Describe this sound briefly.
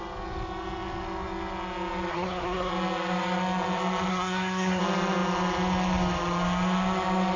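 GoPro Karma quadcopter's four propellers buzzing with a steady, slightly wavering hum as the drone flies in close and hovers, growing louder as it nears.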